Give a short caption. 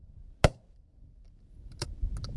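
Shotguns firing at driven red grouse: about a dozen shots spread across the time.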